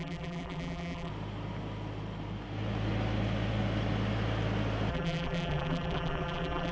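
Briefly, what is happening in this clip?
Compact tractor engine running steadily as the tractor drives along, a continuous low hum.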